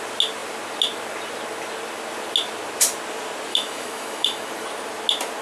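Geiger counter clicking at random, uneven intervals, about one and a half sharp clicks a second. Each click is one detected radiation count, here from a rain sample averaging about 85 counts per minute.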